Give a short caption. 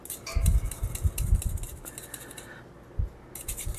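A spoon scraping and stirring lumpy cocoa powder through a fine-mesh metal sieve over a stainless steel bowl: a rapid scratchy rasping in two spells.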